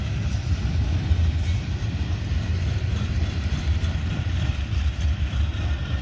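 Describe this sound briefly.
Loaded ballast hopper cars rolling past: a steady low rumble of steel wheels on the rails.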